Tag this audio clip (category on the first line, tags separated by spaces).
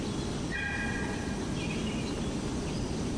Soundscapes > Nature
sound-installation field-recording modified-soundscape Dendrophone raspberry-pi soundscape natural-soundscape artistic-intervention phenological-recording alice-holt-forest weather-data data-to-sound nature